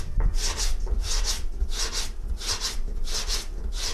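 A hand rubbing and rolling small pieces of rice-flour dough on a floured wooden board: quick, rhythmic back-and-forth scraping strokes, about two to three a second. A soft knock on the board comes about half a second in.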